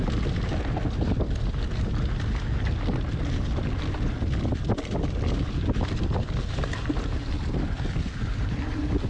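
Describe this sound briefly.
Mountain bike riding down a rough dirt trail: wind buffeting the rider-mounted camera's microphone over the rumble of knobby tyres on dirt, with frequent clicks and rattles from the bike over bumps.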